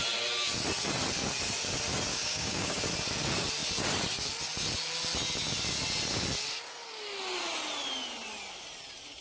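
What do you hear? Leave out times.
Angle grinder with a cut-off disc slicing through thin sheet metal held in a vise, a steady harsh cutting noise.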